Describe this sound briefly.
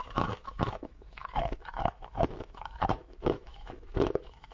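Hard ice being bitten and chewed, close to a clip-on microphone.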